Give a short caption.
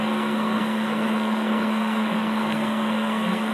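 A steady, unchanging electrical hum with a faint hiss underneath; no kitten squeaks stand out.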